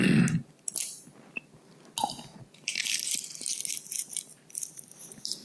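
The end of a chanted note fading out, then small mouth clicks and soft breathing close to a headset microphone, with sharp clicks about one and two seconds in and a breathy hiss in the second half.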